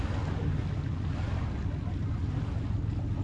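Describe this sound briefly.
Steady wind buffeting the microphone over a low rumble from a small open boat on the water.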